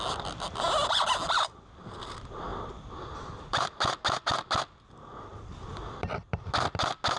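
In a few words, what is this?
airsoft gun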